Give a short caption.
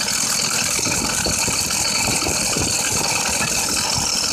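Bicycle in motion on a paved road.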